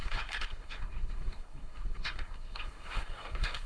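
Aluminum frame and mesh top of a tire-mounted camp table clinking and knocking as it is handled and hooked onto a truck tire, a few separate sharp knocks over a steady low rumble.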